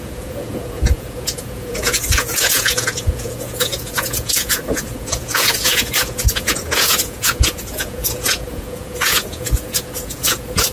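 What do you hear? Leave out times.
Strip of kraft paper crinkling and rustling in the hands as it is wound around a copper wire coil, in faint, irregular crackles, over a faint steady hum.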